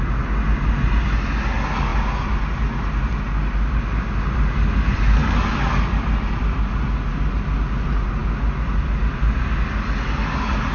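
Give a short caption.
Road noise inside a moving car.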